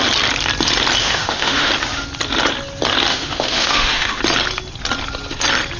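Snail shells clattering and clinking against each other and the metal wok as a metal spatula stirs them in the hot, steaming pan, in several stirring strokes with short pauses between.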